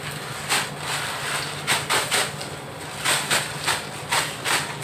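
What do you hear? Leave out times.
Peanuts and garlic being stirred in a metal wok: the nuts rattle and clack against the pan in irregular clusters of sharp clicks, with short pauses between strokes.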